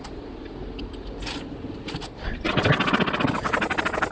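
A metal hive tool scraping against the wooden frames and box of an open beehive: a rapid, rasping scrape that starts a little past halfway, over a low background hum.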